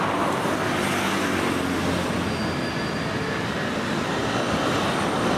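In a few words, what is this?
tram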